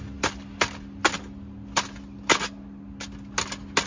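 A fork punching holes in an aluminium-foil packet of wood chips: about nine sharp crinkling stabs, roughly two a second and unevenly spaced.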